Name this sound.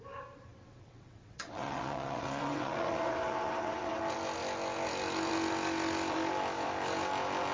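scroll saw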